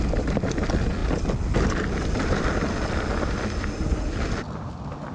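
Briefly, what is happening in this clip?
Wind buffeting the microphone of a mountain-bike camera while riding a dirt trail, with tyre noise and scattered clicks and rattles from the bike.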